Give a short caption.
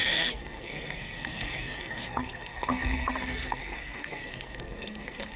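Scuba diver breathing through a regulator underwater.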